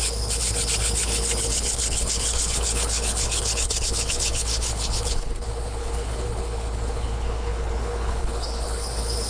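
Wooden hand-drill spindle spun back and forth between the palms in the burned-in notch of a wooden hearth board, a continuous rubbing of wood on wood. It is grinding dust into the notch with a little smoke, though the driller thinks it is not making quite enough heat for an ember.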